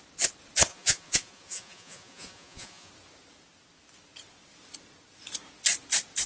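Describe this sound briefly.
Fingernails scratching a dry, flaky scalp with dandruff.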